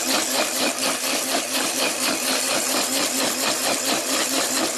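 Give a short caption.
Hamilton Beach countertop blender running steadily, blending soaked sea moss and distilled water, its motor humming with a fast, even pulsing.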